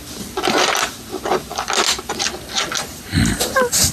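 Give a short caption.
Small plastic LEGO bricks clicking and clattering as they are handled and sorted, with rustling in between and a couple of brief squeaks.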